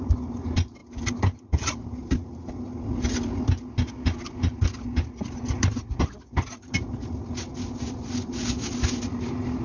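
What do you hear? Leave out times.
A cleaver chopping through a large fish onto a thick wooden chopping block: repeated, irregular sharp chops, sometimes several in quick succession, over a steady low hum.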